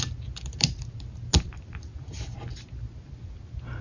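A few light plastic clicks and taps as a 30-pin dock connector is handled and pressed onto a bare iPod nano logic board. The sharpest click comes about one and a half seconds in.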